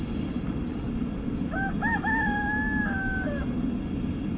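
A rooster crows once, about two seconds in: two short notes, then a long held note that sags slightly at the end. A steady low rumble runs underneath.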